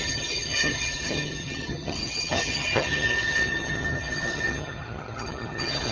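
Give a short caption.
Steel train wheels squealing on the rails, several high-pitched tones coming and going, over a steady rumble of the train rolling slowly through yard curves and switches, heard from on board.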